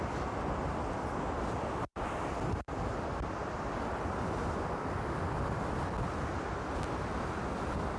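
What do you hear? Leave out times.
Stormy sea surf crashing and washing up a sand beach in strong wind, a steady rushing noise with a deep rumble from wind buffeting the microphone.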